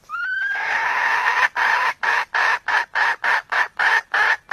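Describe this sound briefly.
Red junglefowl calling.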